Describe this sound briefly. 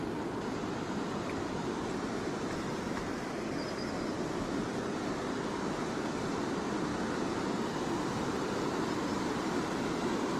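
Water pouring over a low concrete river weir: a steady rushing noise that grows gradually louder.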